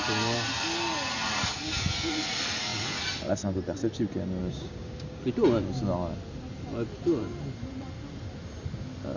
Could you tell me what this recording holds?
Soundscapes > Urban
bruit de bricolage
sound of circular saw and urban building
saw, tool